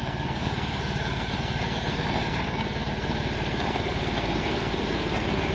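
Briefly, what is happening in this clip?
The Greaves 10 HP engine of a three-wheel reaper binder runs steadily under load while the machine cuts wheat.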